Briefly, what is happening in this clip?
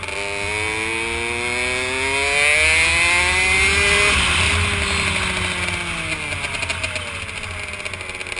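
Kawasaki KX65 two-stroke single-cylinder engine heard close up on board, revving hard as it pulls away. It climbs and drops in pitch again and again.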